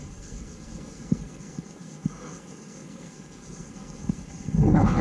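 A bouldering climber's hands and rock shoes scuffing on granite, with a few sharp taps, over a steady high insect hiss. Near the end comes a loud, effortful exhale from the climber as he makes a hard move.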